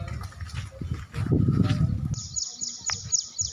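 Low rumble on the microphone through the first half, then a bird's rapid high trill of short repeated notes, about seven a second, starting a little past halfway and running on.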